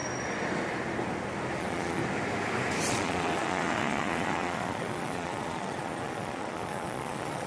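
Highway coach driving past and pulling away, a steady engine and road-noise rumble, with a short sharp air hiss about three seconds in.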